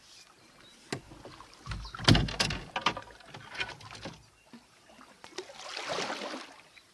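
Paddling an open canoe: a wooden paddle swishing and splashing through the water stroke by stroke, with several sharp knocks, the loudest a little over two seconds in.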